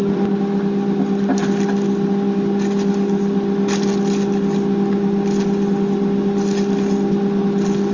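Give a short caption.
A steady low hum runs throughout, under light clinks and scrapes of a metal spoon in a bowl of flour and sugar, with a plastic bag rustling now and then.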